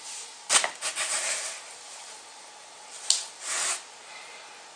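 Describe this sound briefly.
Handling noise from hands working around a multirotor frame and its gimbal.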